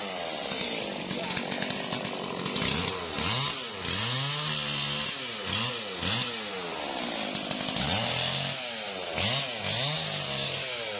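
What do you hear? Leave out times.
Two-stroke chainsaw running and cutting wood, its engine speed rising and dropping again and again as the chain bites into the logs and branches and is eased off.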